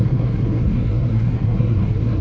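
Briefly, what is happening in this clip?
Steady in-flight cabin noise of a Boeing 777-300ER on approach, heard from a window seat beside the engine: the deep, even rumble of its GE90-115B turbofan and the airflow over the fuselage.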